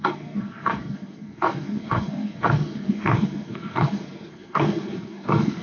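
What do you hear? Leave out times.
About a dozen light, irregularly spaced clicks, like computer keyboard keys being pressed, over a faint low steady hum.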